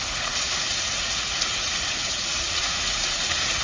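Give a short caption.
Plaza fountain jets spraying and water splashing down onto the tiled basin.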